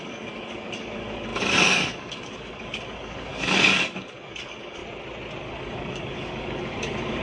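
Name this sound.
truck engine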